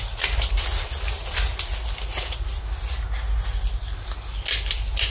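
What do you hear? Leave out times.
Clear plastic greenhouse film being handled against a metal roof rail.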